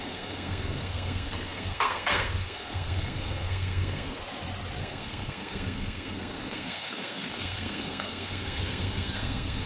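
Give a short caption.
Chopped tomatoes and onions frying in oil in an aluminium kadai, a steady sizzle.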